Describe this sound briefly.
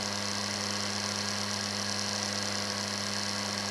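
Two short clicks.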